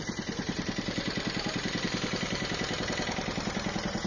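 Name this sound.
engine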